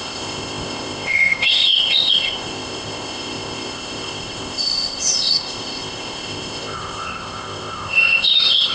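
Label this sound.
thrush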